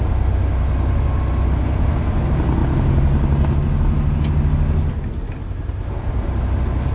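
Semi truck's diesel engine running steadily, heard from inside the cab over tyre and road noise on a wet highway. About four and a half seconds in, the engine note drops and the sound quietens briefly before building back up.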